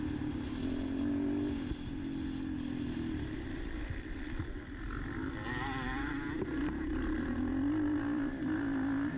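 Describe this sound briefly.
MX1-class motocross bike engine heard from on board while racing, its pitch rising and falling over and over as the throttle is opened and closed.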